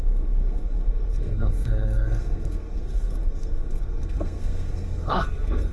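Low steady rumble of a vehicle driving slowly over grass, picked up by a camera on its bonnet, with brief voices about two seconds in and again near the end.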